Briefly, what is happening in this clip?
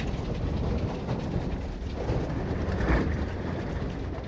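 Footsteps on a hard terminal floor while walking.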